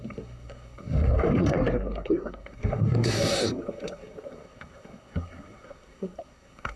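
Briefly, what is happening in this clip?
Scuba diver breathing through a regulator underwater.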